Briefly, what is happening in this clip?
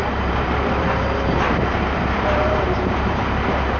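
A boat's engine running steadily as a deep, even drone, with faint voices talking over it.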